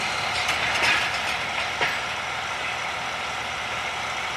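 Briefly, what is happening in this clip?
Diesel engines of heavy crawler equipment, sidebooms and a dozer, running steadily.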